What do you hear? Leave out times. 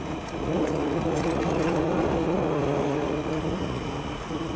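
Electric scooter riding over paving: rolling rumble and rattling of the scooter.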